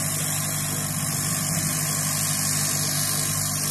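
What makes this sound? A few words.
hot air gun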